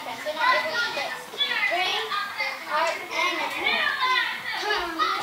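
Many children's voices talking and calling out at once, overlapping chatter with no single clear speaker.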